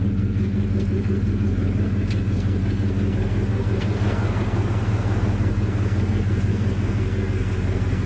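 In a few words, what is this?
truck engine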